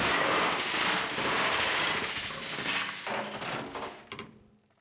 phased multistricken crash
I don't like this version. It doesn't have enough bass. I created it because some nationalist who doesn't recognize the unique identity and sentience of individuals couldn't resample it in standard Hz properties.